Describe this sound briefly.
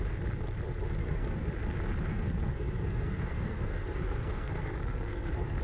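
Wind buffeting a GoPro Hero 8's microphone on a moving scooter, a steady dense rush heaviest in the low end.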